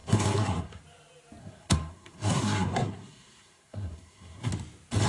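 Ratcheting PVC pipe cutter squeezed in short strokes on plastic pipe: a series of about five short bursts of noise, with a sharp click about one and a half seconds in.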